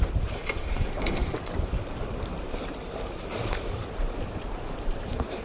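Wind rumbling on the microphone over the sea washing against the breakwater, with a few short clicks from handling, the sharpest about two-thirds of the way through.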